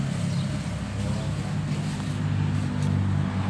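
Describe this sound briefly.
A steady low mechanical hum, like a motor or engine running.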